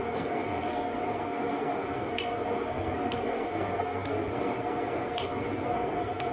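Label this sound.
parrot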